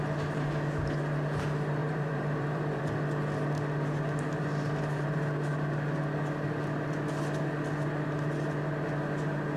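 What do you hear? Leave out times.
A steady hum, with faint crinkling and clicking of folded-paper 3D origami pieces as hands press and adjust them.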